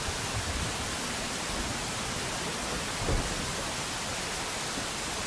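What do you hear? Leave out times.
Rain with thunder.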